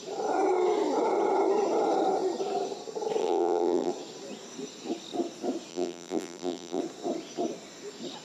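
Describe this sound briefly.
Birds chirping and calling outdoors, with many short chirps, whistles and a rapid trill, over a steady high thin tone.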